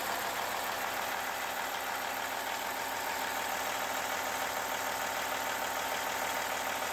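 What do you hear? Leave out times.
Cummins N14 inline-six diesel of a 2000 Peterbilt 379 idling steadily, heard up close at the open engine bay.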